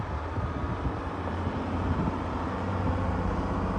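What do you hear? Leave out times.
Feed-mixer truck driving on a gravel road, its engine running steadily and getting louder as it approaches and comes alongside.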